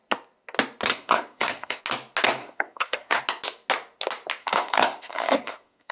Sound effects > Objects / House appliances
Drink, Bottle, Plastic, Click, Close
Recorded with a Tascam DR-05X. Thank you!
Bottle, Clicks, Plastic